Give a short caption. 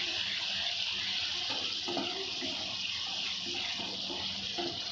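Onion, spice and yogurt masala sizzling in hot oil in a frying pan as it is stirred with a wooden spatula.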